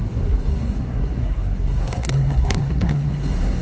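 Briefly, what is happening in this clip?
Road noise inside a moving car on a wet road: a steady low rumble of engine and tyres.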